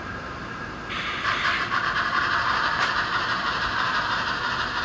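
Tsunami sound decoder in an HO-scale Bachmann geared steam locomotive model playing a steam hiss through its small speaker. The hiss starts loudly about a second in and keeps going.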